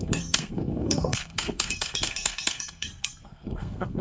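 A rapid run of sharp cracks and clicks, several a second, densest in the middle, some followed by a short high ringing. A voice comes in near the end.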